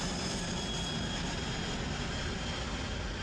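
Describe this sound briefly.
Four-engine Boeing 747 freighter climbing out after takeoff: a steady jet engine roar, with faint whining tones sliding slowly down in pitch.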